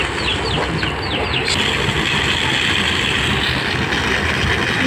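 Grain being winnowed: poured from a raised basket in front of an electric fan, streaming down and pattering onto a plastic tarp. A rapid run of short, high, falling chicken cheeps comes in the first second and a half, and there is one sharp click soon after.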